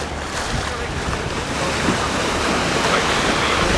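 Wind buffeting the microphone, a gusty low rumble over a steady rush of choppy river water.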